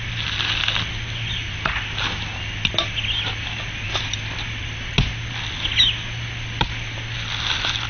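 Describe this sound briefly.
Large knife chopping into the tough fibrous husk of a mature coconut on a wooden stump.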